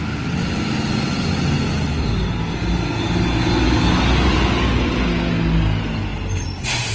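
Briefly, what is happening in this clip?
A Mack MRU garbage truck's engine runs as the truck pulls up.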